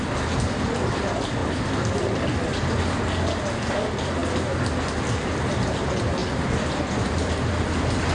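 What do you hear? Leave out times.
Steady hiss of heavy rain falling, even and unbroken.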